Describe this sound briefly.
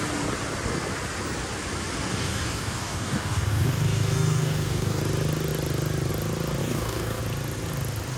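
Motorbike engine running and surrounding road traffic in slow, congested city traffic.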